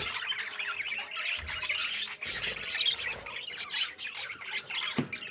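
A flock of budgerigars chattering, a dense mix of warbles, chirps and squawks, with a few brief low thumps among it.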